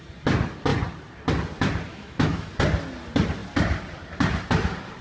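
Fireworks comets launching one after another: a rapid series of sharp launch thumps, about two a second, beginning about half a second in.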